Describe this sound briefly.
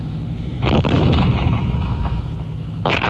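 Artillery fire.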